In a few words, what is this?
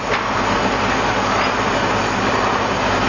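paper drilling machine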